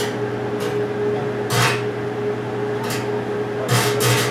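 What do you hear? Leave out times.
Vintage Quasar microwave oven running with its steady electrical hum, broken by about eight short crackling bursts as the contents spark and burn inside the cavity.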